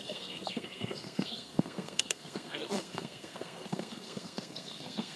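Hoofbeats of a horse cantering on a sand arena, an irregular run of knocks.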